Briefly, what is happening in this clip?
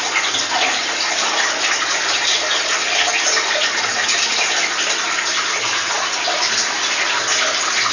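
Aquarium aeration: air bubbling steadily through the water.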